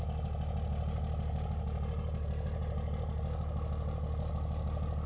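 1992–97 OBS Ford pickup's engine idling steadily, a loud, even pulsing exhaust note.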